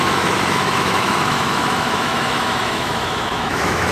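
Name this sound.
tractor engine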